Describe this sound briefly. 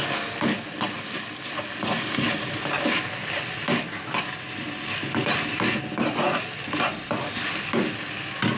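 Stir-frying: a spatula scraping and knocking against a pan as vegetables sizzle in oil.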